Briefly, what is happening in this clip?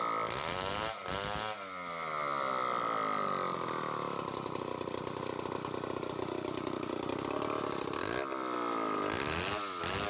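Two-stroke chainsaw running at high revs, its pitch repeatedly dropping and climbing again many times as the engine is throttled and loaded, with a few brief dips in level.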